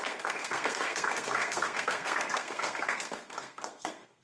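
Small audience applauding, which fades out near the end.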